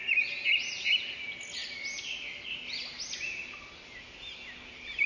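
Small birds chirping: a busy stream of short, high whistled notes that rise and fall, loudest near the start and again near the end.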